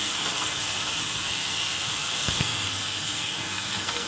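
Sliced onions with freshly added turmeric and red chilli powder sizzling in hot oil in a kadhai: a steady, soft hiss. Near the end come a few faint clicks as chopped okra starts to go into the pan.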